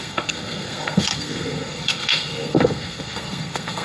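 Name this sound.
counterbore cutter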